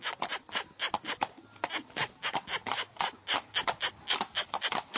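A dancing horse's hooves striking the ground in a rapid, even run of hoofbeats, about five a second.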